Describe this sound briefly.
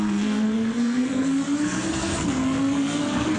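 GT3 race cars lapping the circuit, several engines heard at once, each rising and falling in pitch as it accelerates, shifts and brakes past the trackside.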